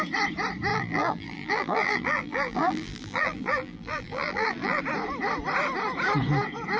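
Several large dogs barking rapidly, short barks from more than one dog overlapping with no pause.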